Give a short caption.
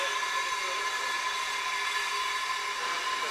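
Crane hoisting a steam locomotive's frame on chains: a steady mechanical whine with a high hiss.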